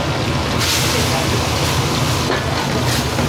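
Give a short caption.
Wok cooking at a restaurant gas burner: a steady low roar of the flame.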